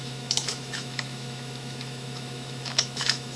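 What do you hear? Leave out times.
Typing on a computer keyboard.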